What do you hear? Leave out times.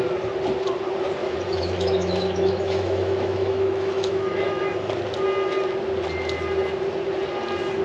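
A steady hum held at one pitch, over outdoor background noise with scattered faint clicks and short faint higher tones.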